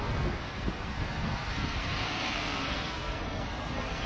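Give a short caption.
Road traffic passing close by: car engines and tyres on the road make a steady rumble.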